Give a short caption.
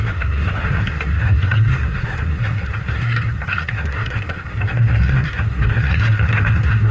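Toyota 4Runner's engine running at low speed over rough dirt, with wind rumbling on a hood-mounted microphone. A few sharp knocks and thumps come through as the truck crosses the ruts and jumps.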